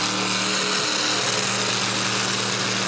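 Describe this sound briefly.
A car doing a burnout: its engine held at high revs with the rear tyres spinning on the pavement.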